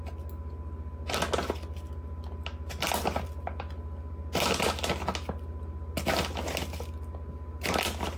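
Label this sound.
paper towel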